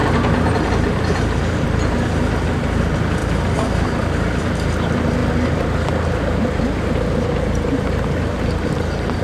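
Narrowboat diesel engine running slowly, a steady low pulse under a broad haze, with one sharp click near the end.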